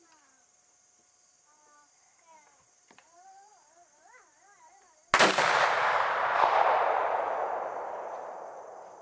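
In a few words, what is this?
gunshot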